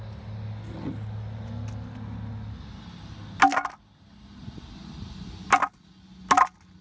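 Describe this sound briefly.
A hatchet chopping down on a Casio pocket calculator lying on a wooden board: about eight sharp, ringing strikes at uneven intervals.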